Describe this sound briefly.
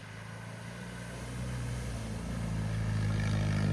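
A vehicle driving through a flooded ford.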